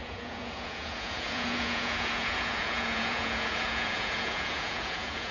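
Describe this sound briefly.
JR electric locomotive running light past on the rails, a broad rushing rail-and-wheel noise with a faint low hum.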